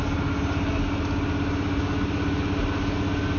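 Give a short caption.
Matsuura Railway MR-600 diesel railcar under way, heard from inside the car.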